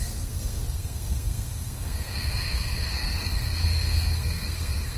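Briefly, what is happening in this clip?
Slow, deep breaths drawn through one nostril in alternate-nostril breathing (nadi shodhana).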